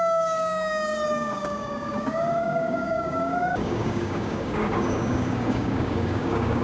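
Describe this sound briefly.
A siren's wail.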